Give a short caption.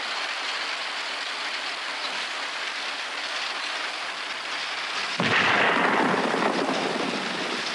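Steady rain.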